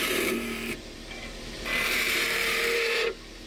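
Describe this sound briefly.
Wood lathe spinning a wooden spindle while a hand-held turning chisel cuts it in repeated passes, each pass a loud scraping of the blade peeling shavings off the wood over the lathe's steady running.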